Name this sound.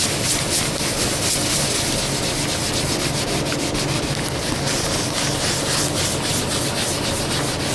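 leather buffing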